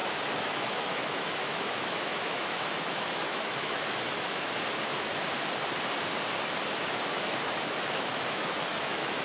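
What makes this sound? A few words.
stream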